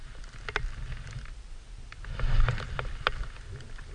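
Skis, ski boots and a pole crunching and scraping in soft snow as a skier shifts and turns on the spot: a few sharp crunches, busiest and loudest about two to two and a half seconds in, over a steady low rumble on the helmet-camera microphone.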